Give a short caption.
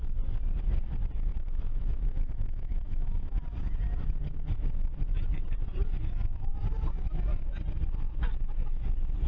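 Steady low rumble of a car driving, heard from inside the cabin, with indistinct voices over it.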